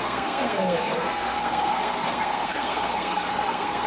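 Steady trickle of water circulating in a large aquarium, with a faint steady hum.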